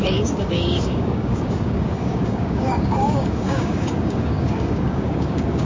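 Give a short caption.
Steady, loud roar of an airliner cabin in flight. Over it, a baby makes a few brief, high-pitched babbling sounds.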